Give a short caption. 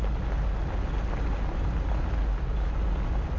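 Jeep driving steadily on a dirt road, its engine and tyre noise under a loud, constant wind rumble on the fender-mounted camera's microphone.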